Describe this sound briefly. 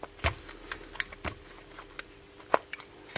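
Clicks and light knocks of plastic and metal parts being handled as a cordless drill's brushless motor and gearbox are seated back into its plastic housing.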